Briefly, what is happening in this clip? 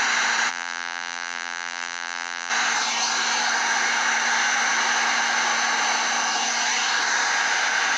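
Electric heat gun running steadily, its fan and motor blowing hot air over wet resin, with the tone dipping briefly several times as the nozzle moves across the surface.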